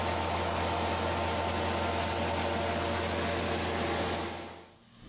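John Deere 9860 STS combine running with its unloading auger pouring wheat into a grain cart: a steady mechanical noise over a low drone. It fades out about four and a half seconds in, and uneven wind buffeting on the microphone follows.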